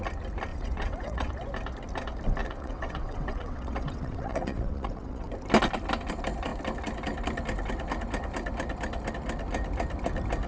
Caudebec-en-Caux, France - Fountain
Catching water to a Bayard fountain, because we don't have any liter of water, bottles are empy !